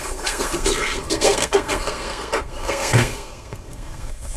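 Rustling and scraping as an Xbox console and its cables are handled and the console is stood back upright, with one sharp knock about three seconds in.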